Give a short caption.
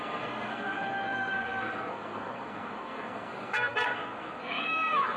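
Passing cars honking their horns in answer to 'Honk for jobs' protest signs.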